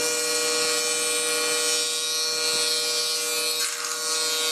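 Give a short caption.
Electric woodworking machines running and cutting pallet wood, a steady motor whine over the noise of the cut; through most of it a thickness planer is shaving boards.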